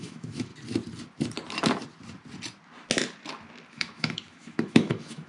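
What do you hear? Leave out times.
Screwdriver working the screws out of a small USB fan's plastic frame: irregular clicks, taps and knocks of metal tool on plastic and metal grille, with a small plastic part set down on the table.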